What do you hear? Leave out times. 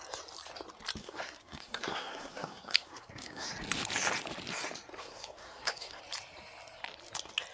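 Two people eating rice and mutton curry with their hands, close to the microphone: wet chewing and lip smacking with many short sharp clicks.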